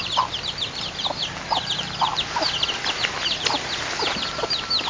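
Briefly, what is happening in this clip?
Chicks peeping, a rapid, continuous stream of short high chirps that fall in pitch.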